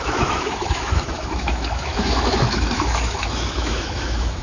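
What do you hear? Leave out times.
Wind rumbling on the microphone over river water lapping against a rocky shore.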